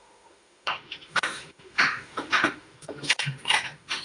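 Computer keyboard typing: a quick, irregular run of key clicks that starts about half a second in.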